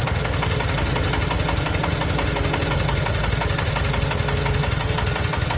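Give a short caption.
Single-cylinder diesel engine of a công nông (homemade Vietnamese three-wheeled farm truck) running steadily with a rapid, even knocking beat.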